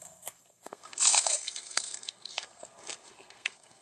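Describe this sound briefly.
Close-up eating sounds of quail balut: biting and chewing with scattered sharp clicks.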